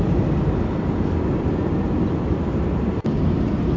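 Steady jet airliner cabin noise: a low rumble of engines and rushing air, with a brief drop-out about three seconds in.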